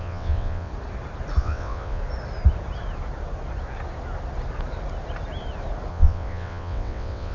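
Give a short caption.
Ibizan hounds giving short yelps in the distance as they hunt through the brush, with low wind rumble and a few thumps on the microphone.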